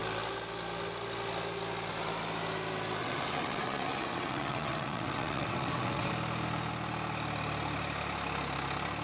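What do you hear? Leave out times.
Swaraj 855 FE tractor's three-cylinder diesel engine running steadily.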